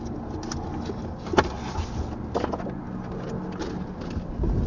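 Rustling and light knocks of things being handled in a car's back seat over a low rumble, with a sharp click about one and a half seconds in and another a second later.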